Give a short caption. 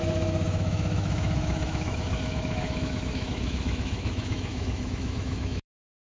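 Wooden fishing boat's engine running steadily with a low, even note.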